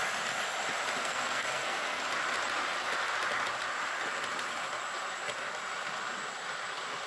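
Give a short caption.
00 gauge Hornby Railroad LNER P2 model locomotive hauling four teak coaches past, its wheels clicking over the rail joints with a steady running rumble.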